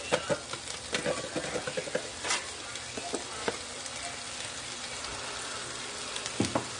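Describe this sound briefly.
Chicken sizzling in a nonstick frying pan, a steady hiss.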